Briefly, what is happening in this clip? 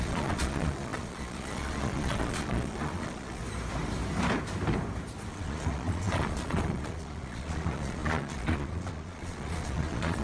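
Industrial plywood sanding machine running with a steady low rumble as meranti plywood sheets feed through it, with irregular knocks and clatter.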